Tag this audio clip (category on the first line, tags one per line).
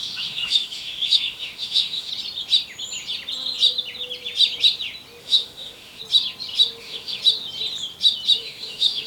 Soundscapes > Nature
bees
nature
field-recording
ambience